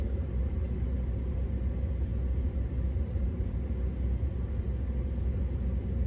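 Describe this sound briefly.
Steady low rumble inside a stationary car's cabin, typical of the car running while parked, with a few brief faint voice-like sounds scattered through it.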